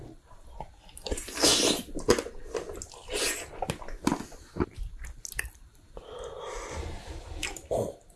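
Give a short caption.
Close-miked chewing of soy-sauce-marinated raw crab (ganjang gejang): a dense run of crisp crunches and cracks as the crab, shell included, is bitten and chewed.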